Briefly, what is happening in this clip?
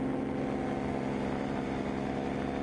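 Paramotor engine and propeller running steadily.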